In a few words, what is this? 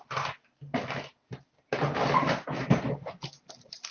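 plastic wrapper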